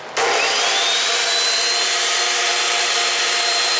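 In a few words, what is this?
chop saw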